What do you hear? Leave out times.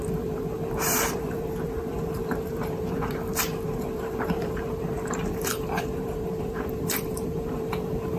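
Close-up eating sounds of a person chewing and slurping Indomie Mi Goreng fried instant noodles with egg, with scattered short wet mouth sounds standing out now and then.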